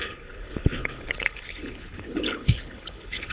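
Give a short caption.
Water heard through an underwater camera: muffled gurgling and sloshing.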